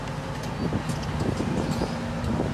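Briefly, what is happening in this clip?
Volvo tracked excavator running steadily with a constant engine and hydraulic hum while its demolition grab pulls at the building. Several short knocks and clatters of timber and brick debris come through it.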